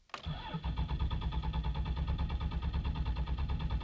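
Starter cranking a cold 1997 Dodge Ram's 5.9 Cummins inline-six diesel, a rhythmic pulsing that starts suddenly about a third of a second in and carries on without the engine catching. This is a no-throttle-pedal cold start on a very cold day.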